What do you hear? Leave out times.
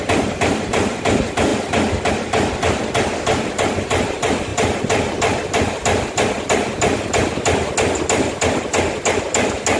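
Amada EM2510NT AC-servo-driven CNC turret punch press punching holes in sheet metal.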